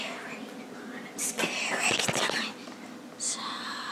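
Whispering, broken a little past halfway by a quick cluster of sharp clicks. A steady higher-pitched tone comes in near the end.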